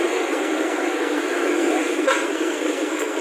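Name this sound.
street traffic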